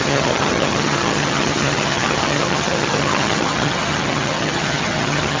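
Flash floodwater from a burst river embankment rushing in a muddy torrent down a narrow lane: a steady, unbroken rushing of water.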